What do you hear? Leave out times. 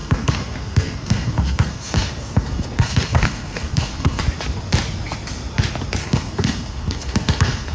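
A basketball dribbled on a hard outdoor court.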